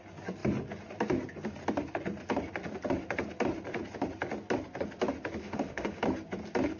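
A hand stirring grain in a bucket of coriander-infused water, a string of irregular quick wet strokes and clicks, several a second.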